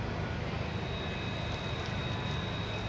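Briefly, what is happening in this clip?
Luas light-rail tram (Alstom Citadis) pulling into a street stop: a steady rumble of the tram running slowly on its rails.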